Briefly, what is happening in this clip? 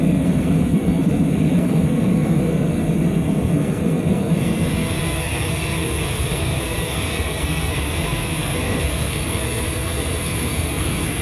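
Steady engine and machinery noise of an aircraft flight line, with a constant hiss.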